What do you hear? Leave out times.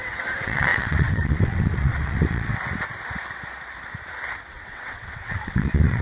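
Skis hissing and scraping over packed snow during a downhill run.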